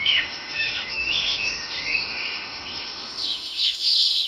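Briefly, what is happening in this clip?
Birds chirping and tweeting.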